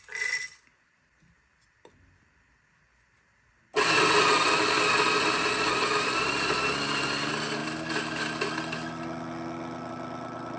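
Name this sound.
coffee grinder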